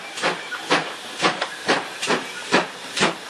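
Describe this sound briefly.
GWR 56xx class 0-6-2 tank locomotive 6695 pulling away from a standstill.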